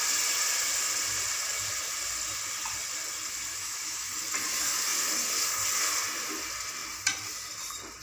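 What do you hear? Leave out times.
Ginger-garlic water poured into masala frying in hot oil in an aluminium pot sets off a loud sizzle that fades steadily, while a wooden spatula stirs the curry.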